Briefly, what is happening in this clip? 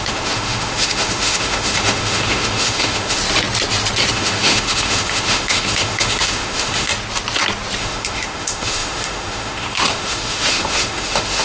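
Small irregular metal clicks and taps of hand tools on the transmission case as the gear selector switch's two screws are fitted and tightened with a 10 mm socket, including short runs of quick clicks.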